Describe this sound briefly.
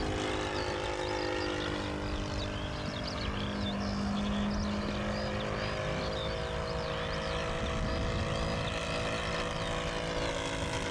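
Engine and propeller of a Seagull Gipsy Moth radio-controlled scale model biplane in flight, with a steady note.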